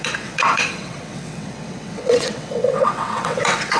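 A spoon knocking and scraping against a bowl as roasted chillies, shallots and garlic are tipped into a plastic blender jug, with soft thuds as they land. A few separate clinks, then a quick cluster of knocks near the end.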